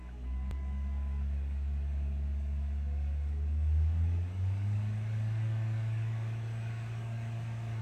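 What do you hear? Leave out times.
2005 Ford Focus ZX4's 2.0-litre four-cylinder engine just started and running.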